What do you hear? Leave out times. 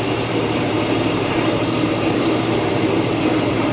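Steady rolling rumble of a passenger train, heard from inside a moving coach, with a steady low hum. The train is overtaking a slower diesel-hauled train on the adjacent track.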